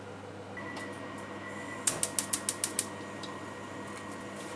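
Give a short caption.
AX-HC2 oven running with a steady low hum as its timer runs out.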